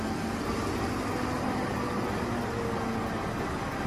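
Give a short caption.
Caterpillar 992G wheel loader's diesel engine running steadily as the loader dumps a bucket of dirt into a dump truck.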